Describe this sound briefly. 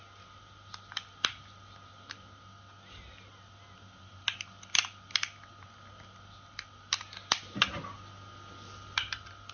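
Scattered clicks and taps from handling a hair clipper while a cutting blade is fitted onto it; the clipper's motor is not running.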